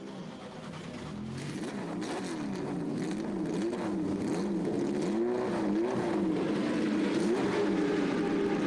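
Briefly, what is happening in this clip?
Ford Cosworth DFL 90° V8 of a Tiga GC289 Group C race car running at a high, slightly unsteady idle with small blips.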